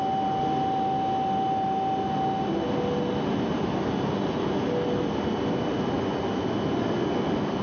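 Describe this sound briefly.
Tohoku Shinkansen train moving along the station platform, a loud steady rumble and rush of running gear throughout.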